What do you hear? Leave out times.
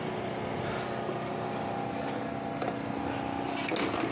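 A steady low hum of several held tones.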